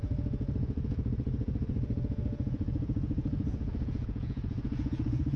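Yamaha Raptor 660 quad's single-cylinder four-stroke engine idling steadily with an even, pulsing beat.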